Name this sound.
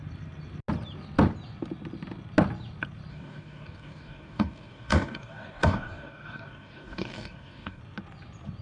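knife chopping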